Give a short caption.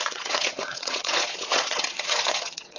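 Packaging for a small plush doll being handled and unwrapped by hand.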